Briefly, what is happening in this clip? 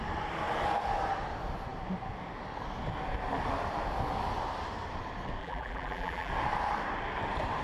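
Road traffic passing on a bridge: a steady rush of cars going by, swelling and fading as each one passes.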